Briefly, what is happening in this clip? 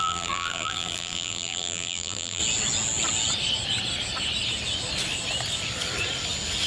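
Rural outdoor ambience: a dense chorus of birds chirping throughout, with a steady high-pitched whine.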